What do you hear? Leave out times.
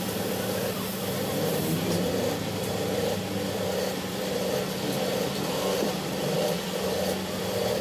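Clutch discs being handled and worked by hand on a pillar drill's spindle.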